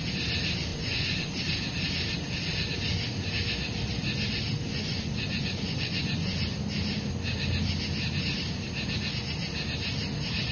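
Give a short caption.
Summer night insects calling in a steady rhythm of high-pitched pulses, over a low background rumble.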